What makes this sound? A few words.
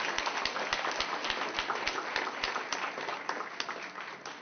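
applause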